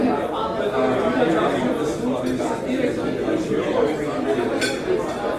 wien xvi - weinhaus sittl zum goldenen pelikan
weinhaus sittl zum goldenen pelikan